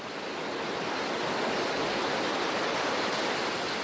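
Ocean surf: waves breaking on a beach, a steady rushing wash that swells up over the first second and then holds.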